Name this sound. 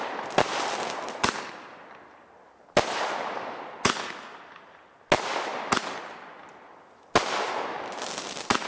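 fireworks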